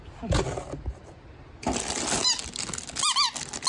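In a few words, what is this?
squeaky toy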